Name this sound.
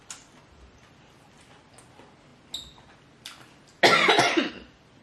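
cough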